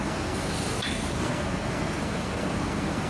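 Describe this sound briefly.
Automatic rotary tray sealing machine running with a steady mechanical noise, with short hisses of compressed air from its pneumatics several times as it cycles.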